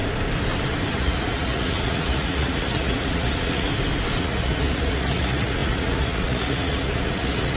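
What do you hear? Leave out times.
Steady outdoor background noise: an even rumble and hiss with no distinct events.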